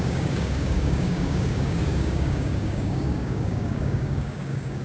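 Open canal tour boat's motor running steadily: a low drone under a rushing noise, easing slightly near the end.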